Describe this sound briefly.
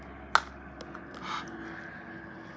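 Close handling noise from fingers working small beads and a ring near the microphone.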